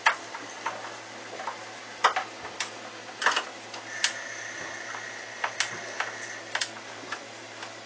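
Scattered clicks and taps of a hand tool and loose metal fittings as screws are undone to take down an interior panel, over a steady low hum, with a faint thin high whine for about two seconds near the middle.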